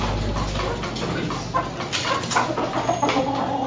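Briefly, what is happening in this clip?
Chickens clucking in their coops, short calls scattered through, with sharp clicks and taps between them.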